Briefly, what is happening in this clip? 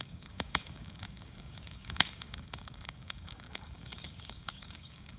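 Wood campfire in a stone ring crackling, with irregular sharp pops over a low rumble.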